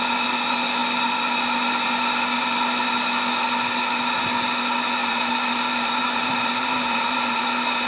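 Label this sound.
car engine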